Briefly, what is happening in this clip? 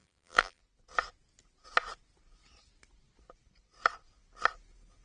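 Kitchen knife chopping ginger and small red onions on a cutting board.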